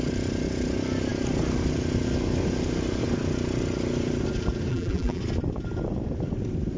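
A motor vehicle engine running steadily under a hiss. About five and a half seconds in, the hiss drops away suddenly and the engine sound turns rougher and more uneven.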